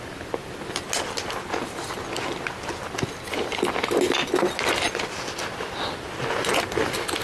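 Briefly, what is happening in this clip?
Handling noises from a 1953 USN ND Mark V prototype gas mask being taken apart by hand: scattered sharp clicks and knocks of its hard cover discs and rubber facepiece, with short bouts of crinkling from the paper packing inside it.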